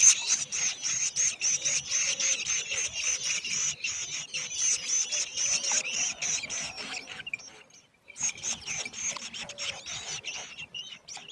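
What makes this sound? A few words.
nestling birds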